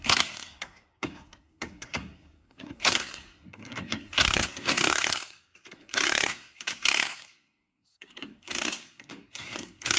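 A ratchet and socket turning the nut on a sway-bar mount bracket clamped to the rear axle housing. It goes in about seven short bursts of rapid clicking, with brief pauses between them.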